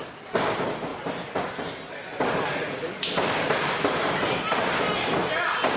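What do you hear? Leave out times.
Spectators shouting and calling out around a wrestling ring, broken by several sudden thuds and smacks of wrestlers striking each other and hitting the ring mat.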